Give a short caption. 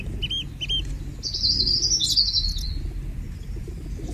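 Feral rock pigeons flapping their wings as a crowded flock feeds on the ground, while small birds chirp in short high notes throughout.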